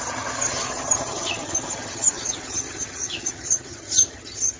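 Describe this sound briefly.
Yellow-vented bulbul nestlings begging for food.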